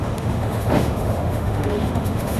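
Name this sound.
fender flare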